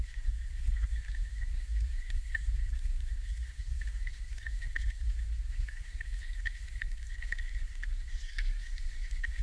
underwater and tractor, Leliūnų sen., Lithuania
hydrophones capture the low drone of tractor on the close road